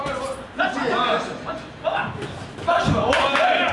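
People's voices calling out, with one heavy thump about three seconds in.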